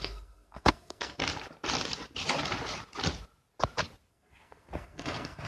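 A thud at the very start, then hands handling a black jiu-jitsu gi and its plastic and paper wrapping: the heavy cotton cloth and packaging rustle in two stretches, with a few sharp clicks about one second and three and a half seconds in.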